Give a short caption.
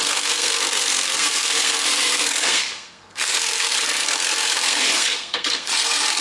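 Cordless impact driver running in several long bursts with short pauses as it backs out a rear suspension trailing-arm bolt.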